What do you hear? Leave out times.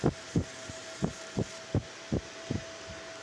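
Steady hum of a laser marking machine's cooling fan with a thin, steady whine.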